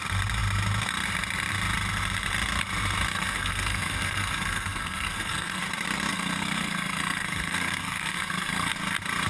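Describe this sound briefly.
Onboard sound of a racing kart's small single-cylinder engine running hard around a lap.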